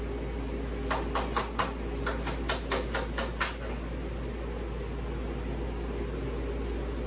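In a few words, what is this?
metal tapping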